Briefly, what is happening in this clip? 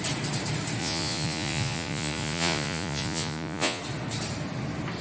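Automatic stainless-steel S-hook wire forming machine running, a steady mechanical clatter with sharp clicks of the tooling and bursts of hissing air from its pneumatic cylinders.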